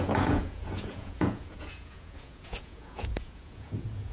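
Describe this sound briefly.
Close-up handling noise from fingers twisting thin stripped wires and moving a PVC pipe assembly on a bench: irregular rubbing and rustling, with several soft knocks and sharp clicks.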